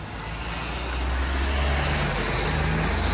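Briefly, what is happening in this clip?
A motor vehicle passing close by.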